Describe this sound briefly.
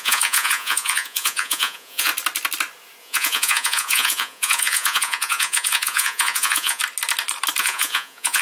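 Typing on a Razer Huntsman Mini, a white 60% mechanical keyboard with optical switches: fast runs of crisp key clicks broken by short pauses.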